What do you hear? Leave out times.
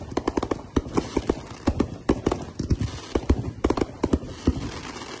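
Fireworks finale: aerial shells and cakes going off in a dense, unbroken barrage of rapid bangs and crackling.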